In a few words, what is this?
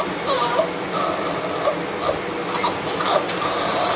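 puppy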